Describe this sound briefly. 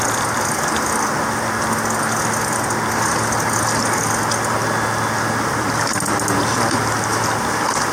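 Steady rush of a fast-flowing river.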